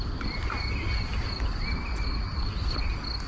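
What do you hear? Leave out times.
Outdoor ambience of songbirds chirping and singing in short phrases, over a steady high-pitched pulsing insect-like buzz and a low rumble.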